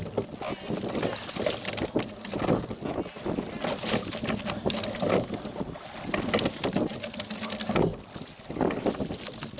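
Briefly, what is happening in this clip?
Single sculling boat being rowed at race pace, heard from on board.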